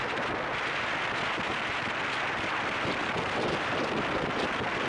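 Steady rushing wind noise on the microphone, with no distinct pitch or breaks.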